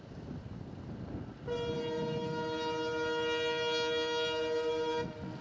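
Diesel locomotive horn sounding one long steady blast of about three and a half seconds, starting about one and a half seconds in, over the steady rumble of the train running.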